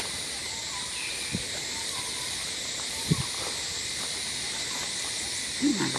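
A steady, high-pitched insect chorus whose top band swells and fades about once a second. A few faint knocks, and one short low vocal sound about five and a half seconds in.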